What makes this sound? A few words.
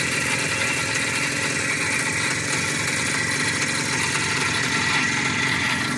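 motorcycle engine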